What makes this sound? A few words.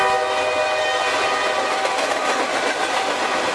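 freight train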